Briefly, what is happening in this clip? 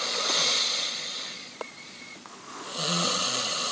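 A person breathing close to the microphone.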